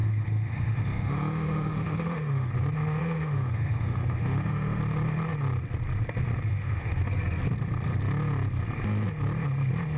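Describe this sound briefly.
ATV engine running loud, its pitch rising and falling again and again as the throttle is opened and eased off over the trail.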